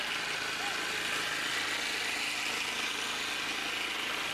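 Outboard motor of a small boat running steadily while under way, its drone mixed with rushing wind and water noise.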